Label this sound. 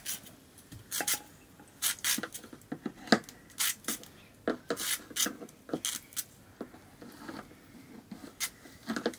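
knife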